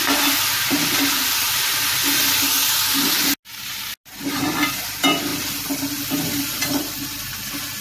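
Cubed plantain frying with a steady sizzle in a kadai while a metal ladle stirs and scrapes through it. Scattered clinks of the ladle against the pan are heard, the sharpest a little past the middle.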